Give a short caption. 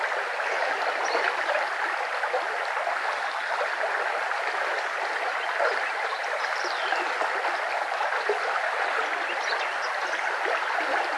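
Shallow brook flowing steadily over riffles: an even, unbroken rush of water. Faint high chirps come through a few times.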